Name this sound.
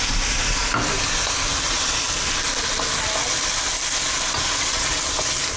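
frying food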